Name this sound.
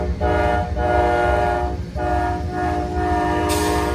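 train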